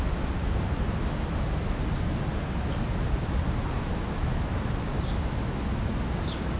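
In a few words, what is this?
waterfall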